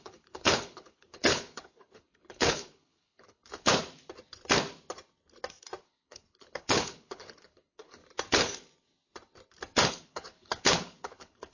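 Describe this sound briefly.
Pneumatic single rivet driver firing again and again, each trigger pull driving one steel C rivet with washer through a steel guide block into an SR rivet hinged conveyor belt fastener.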